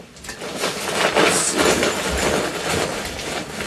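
Thin plastic bag crinkling and rustling in irregular spurts as it is handled and pulled open.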